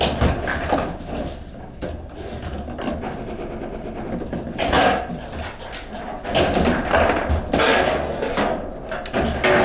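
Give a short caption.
Table football in play: an irregular string of sharp clacks and knocks as the hard ball is struck by the rod-mounted players and hits the table walls.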